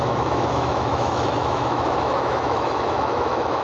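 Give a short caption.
An EMD WDP4D diesel-electric locomotive approaches and passes at speed hauling a passenger train.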